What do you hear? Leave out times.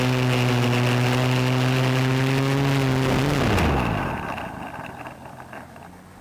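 Clone F450 quadcopter's four motors and propellers buzzing steadily in flight, heard from the onboard camera.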